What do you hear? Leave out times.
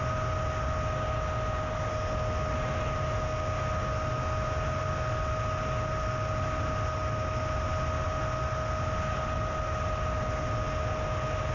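Wind buffeting the onboard camera's microphone of a flying FPV aircraft, with a steady high whine that holds one pitch throughout.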